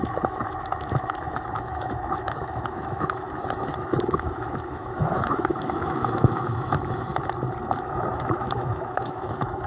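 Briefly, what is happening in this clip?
Underwater ambience picked up by a submerged camera.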